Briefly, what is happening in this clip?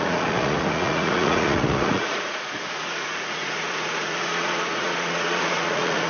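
Toyota 4x4's engine running steadily at low speed, with tyres rolling over a rocky dirt track, heard from inside the cab.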